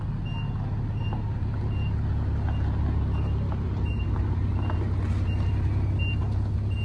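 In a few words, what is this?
construction machinery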